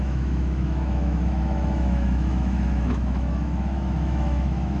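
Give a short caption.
Wacker Neuson 901s skid steer loader's 50 kW diesel engine running steadily, heard from inside the cab.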